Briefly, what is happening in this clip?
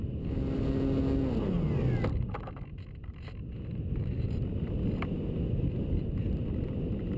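Wind buffeting over the camera on a ParkZone Radian RC glider in flight, a steady low rumbling rush.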